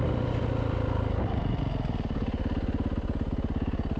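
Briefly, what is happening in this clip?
Yamaha YZ450F four-stroke single-cylinder dirt bike engine running under load on a trail ride, its pitch rising and falling with the throttle.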